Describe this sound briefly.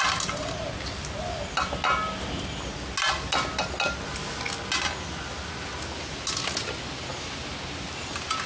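Boiled eggs being cracked and peeled by hand over stainless-steel plates: irregular sharp taps and clinks of eggshell on metal, with shell bits dropping onto the plate.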